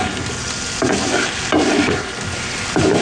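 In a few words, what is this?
frying pan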